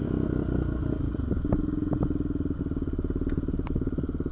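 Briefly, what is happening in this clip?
Yamaha Raptor 700R's single-cylinder four-stroke engine revving up and down hard on a dirt trail, with repeated short sharp clatters over the engine.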